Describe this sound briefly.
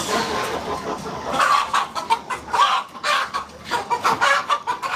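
Several caged native country chickens clucking, many short calls overlapping and coming irregularly throughout.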